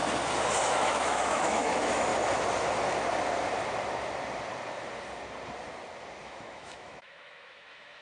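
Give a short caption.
East Coast electric express of Mk4 coaches passing through a station at speed.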